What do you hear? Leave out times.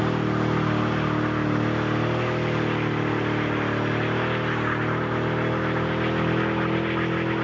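Fox-body Ford Mustang doing a long burnout: the engine is held at high revs while the rear tire spins and smokes against the road.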